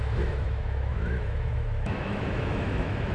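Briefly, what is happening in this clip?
Motorcycle riding in traffic: a steady low engine-and-road rumble.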